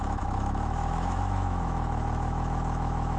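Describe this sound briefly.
A pickup truck's engine running loudly while its exhaust pours out smoke, its note shifting in pitch.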